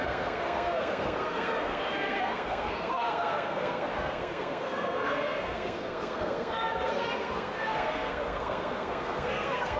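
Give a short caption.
Crowd of spectators talking and shouting over one another at a boxing bout, a steady hubbub of many voices with no single clear speaker.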